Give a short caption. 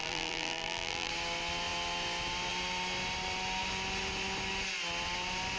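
Robin 30cc two-stroke brush cutter engine idling.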